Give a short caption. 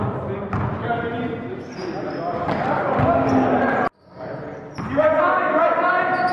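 Basketball game in a gymnasium: the ball bouncing on the hardwood floor amid unintelligible players' voices that echo in the large hall.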